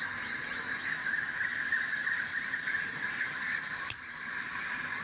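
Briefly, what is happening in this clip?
A steady, high-pitched chorus of insects with a few short falling bird chirps, broken by a handful of sharp clicks.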